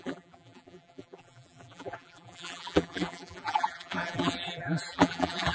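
Water sloshing and splashing as a foam float is hauled by its rope out of the sea and into an inflatable boat, with several sharp knocks and scrapes as it comes over the side, starting about two and a half seconds in.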